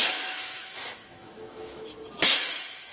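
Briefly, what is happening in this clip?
Hammer blows on a center punch against a metal plate.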